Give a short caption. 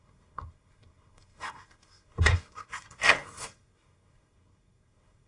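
Kitchen knife cutting through layered bread dough on parchment paper, in several short scraping strokes.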